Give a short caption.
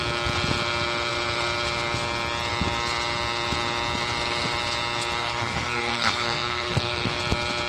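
Yamaha RX King's 135 cc single-cylinder two-stroke engine running under way.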